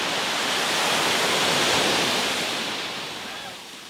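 Gentle surf breaking and washing up a sandy beach: a rushing swell that builds to a peak about halfway through and then dies away.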